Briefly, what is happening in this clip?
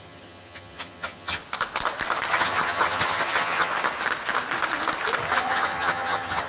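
Applause from a small audience.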